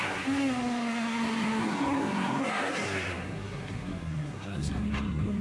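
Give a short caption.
1984 BMW E30's engine revving and accelerating through the gears, its pitch climbing and dropping back at each shift in repeated pulls.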